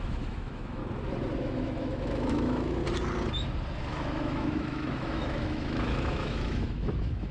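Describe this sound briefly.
A go-kart's engine running steadily while the kart is driven, with wind noise on the microphone and children's voices over it.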